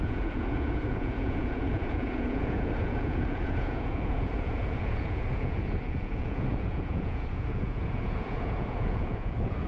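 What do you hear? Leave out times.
Wind buffeting the microphone over the steady rumble of a HyperScrambler 2 e-bike being ridden.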